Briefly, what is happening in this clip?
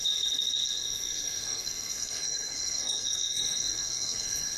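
Steady rainforest insect chorus, several high, unbroken tones.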